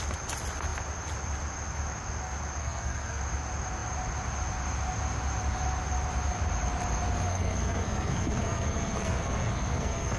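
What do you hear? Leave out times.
Steady, unbroken high-pitched chorus of insects in summer woods.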